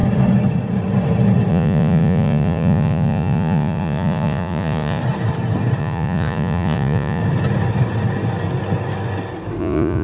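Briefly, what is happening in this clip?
Electric potato peeling machine running steadily, with potatoes tumbling in its steel drum.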